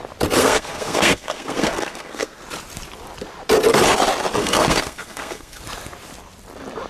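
Orange plastic snow shovel digging into deep snow, scooping and scraping with crunching strokes: a pair about a second in and another pair around four seconds in.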